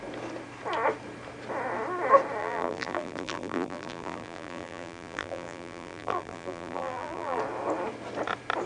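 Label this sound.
puppy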